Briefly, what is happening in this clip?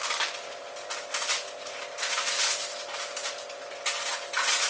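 Plastic punnet crinkling and clicking as blackberries are tipped out of it into a stainless steel saucepan of apple, in irregular small clicks and rustles, over a steady hum.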